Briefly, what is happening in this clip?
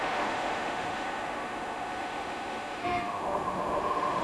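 Passing trains rushing by at speed on an electrified main line.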